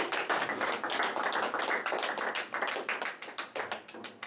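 A small group of people clapping by hand. The clapping is dense at first and thins out to scattered claps near the end.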